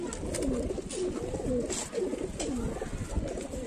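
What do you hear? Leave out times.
Many domestic pigeons cooing together: short, overlapping coos that go on without a break, with a few light knocks and clicks mixed in.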